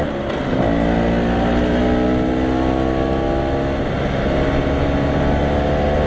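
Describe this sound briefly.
Vintage Vespa scooter's two-stroke single-cylinder engine pulling along at road speed, heard from the rider's seat with rushing wind.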